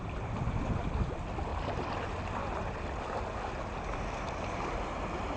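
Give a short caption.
Shallow sea water lapping and sloshing in small waves, a steady wash of noise.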